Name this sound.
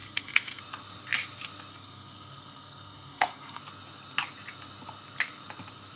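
knife cutting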